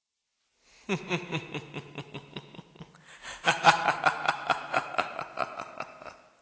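A man's low laugh in two bouts of quick pulses, the second bout louder and starting about three and a half seconds in.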